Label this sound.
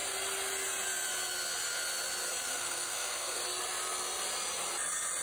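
circular saw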